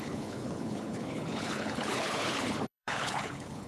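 Small waves washing at the edge of a sandy shore, with wind on the microphone; the water noise swells about two seconds in, then the sound breaks off for a moment about three seconds in before the lapping resumes more quietly.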